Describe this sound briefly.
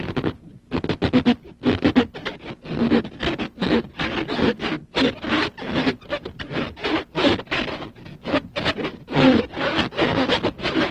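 Rapid, irregular scraping and scuffling on rough ground, like bodies and feet struggling in dry dirt and brush.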